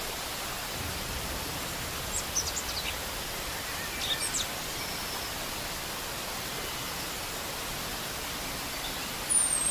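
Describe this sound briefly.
Small rocky forest stream rushing and splashing steadily over stones.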